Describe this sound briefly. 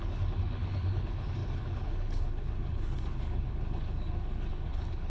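Interior of an Isuzu Erga city bus: the diesel engine runs low and steady.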